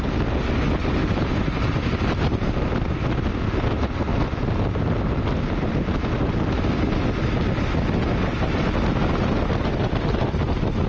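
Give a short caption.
Steady wind rush on the microphone over the running single-cylinder engine of a 2022 Kawasaki KLR 650 at riding speed.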